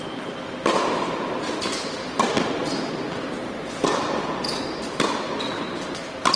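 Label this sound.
tennis ball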